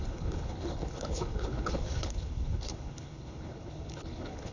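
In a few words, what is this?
knife cutting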